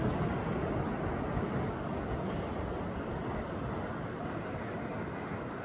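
Pacific surf breaking on a sandy beach: a steady, dense rush of noise with no single crash standing out.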